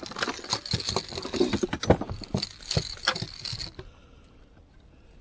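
Small striped bass thrashing as it is unhooked: a quick run of irregular slaps and rattles that stops suddenly about three and a half seconds in.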